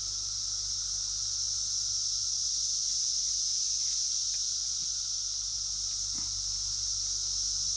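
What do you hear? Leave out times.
Shallow creek water flowing and trickling, with a few faint light splashes, under a steady high-pitched hiss.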